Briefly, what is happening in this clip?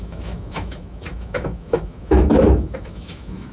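Metal folding clothes-drying rack being set up and a blanket laid over it.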